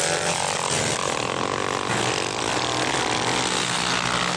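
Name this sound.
dirt bike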